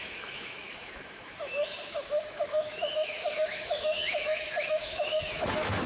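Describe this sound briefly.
Outdoor wildlife sound by a flowing stream: birds chirping in quick repeated notes and falling calls over a steady high insect buzz and a soft hiss of running water.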